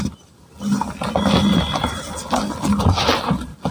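Soft cast cement chunks and dry cement powder crunching and crumbling as they are squeezed and sifted by hand in a plastic tub. The crackly crunching has many small clicks and starts about a second in, after a brief quiet.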